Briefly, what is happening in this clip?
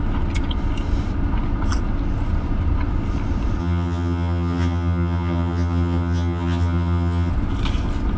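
Steady low rumble of a car idling, heard from inside the cabin, with faint scattered clicks and rustles of someone chewing a burger and handling its wrapper.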